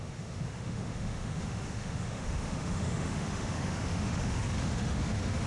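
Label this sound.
ocean surf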